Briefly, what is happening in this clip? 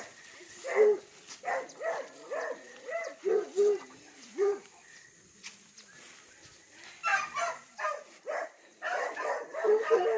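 A dog barking in short, repeated barks.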